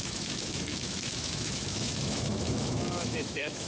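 Steady downpour of thunderstorm rain on a wet paved yard, with a low rumble of thunder swelling about two to three seconds in.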